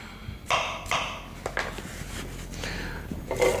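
A few light knocks and taps of a knife and chopped apple pieces on a cutting board, with a short scrape as the pieces are gathered up.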